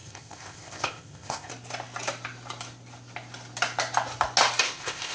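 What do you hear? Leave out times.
Clear rigid plastic lure package being handled and pried open by hand: an irregular run of plastic clicks, crackles and snaps.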